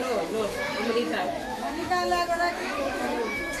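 A crowd of schoolchildren chattering, many voices talking over one another at once.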